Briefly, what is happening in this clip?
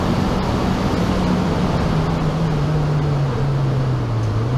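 Turbocharged four-cylinder engine of a Rover 200 Turbo (Tomcat) race car running hard on track, heard from inside its stripped cabin.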